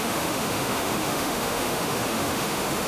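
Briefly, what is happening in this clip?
Waterfall cascading over a sloping rock face, a loud, steady rush of white water.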